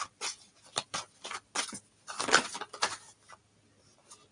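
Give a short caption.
Tarot cards being shuffled and drawn by hand.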